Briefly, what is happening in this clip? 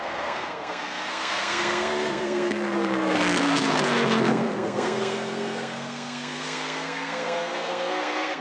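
A 750 hp Ford V8 in a 1995 Roush Mustang GTS-1 Trans-Am race car, accelerating hard and changing gear so that its pitch climbs and drops several times.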